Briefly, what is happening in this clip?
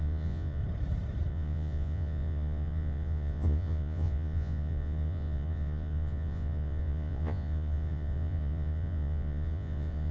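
Steady low engine rumble of an idling semi truck, heard from inside the sleeper cab.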